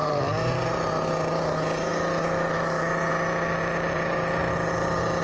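Nitro engine of a Losi 8IGHT-T 1/8-scale truggy idling steadily just after starting, a buzzing small-engine note at a constant pitch that drops slightly near the end.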